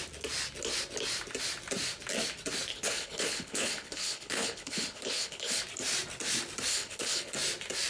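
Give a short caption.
Compressed-air engine cleaning gun spraying degreaser onto a bare engine block.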